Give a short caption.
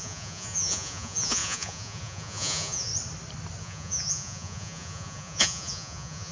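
Outdoor ambience.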